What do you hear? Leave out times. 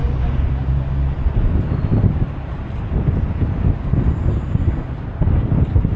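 Minibus engine running with road noise as it drives along.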